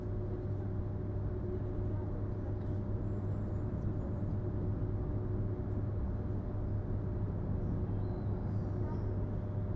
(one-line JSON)
{"date": "2011-10-29 14:03:00", "description": "Brussels, Rue Wiertz - Parc Leopold\nJust behind the European parliament, a huge air conditioning system.", "latitude": "50.84", "longitude": "4.38", "altitude": "77", "timezone": "Europe/Brussels"}